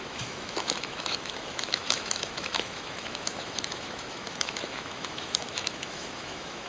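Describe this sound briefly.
Paper wrapper crinkling and a plastic fork clicking as a steamed meat bun is pulled apart by hand.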